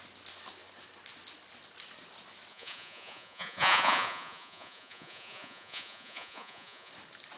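A horse's hoofbeats in arena sand, a run of soft, uneven knocks as it goes around under a rider. About three and a half seconds in there is one loud, breathy blowing noise lasting about half a second.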